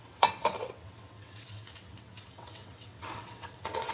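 Kitchen dishes being handled and set down: three sharp knocks and clinks within the first second, then faint shuffling of crockery.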